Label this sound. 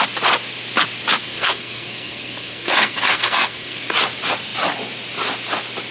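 dough scraper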